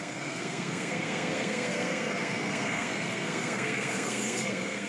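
Blue soft-cloth brushes of an automatic car wash swishing and slapping across the car's windows, heard from inside the car as a steady, dense rushing that grows a little louder about a second in.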